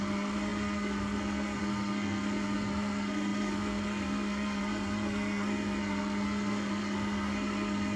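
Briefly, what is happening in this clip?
Countertop blender switching on and running at one steady speed, a constant motor hum, as it grinds cooked tomatoes and green chile with garlic and water into sauce.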